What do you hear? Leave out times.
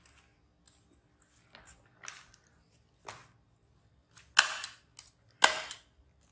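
Desk stapler being squeezed shut on a disposable diaper, giving short, sharp snaps.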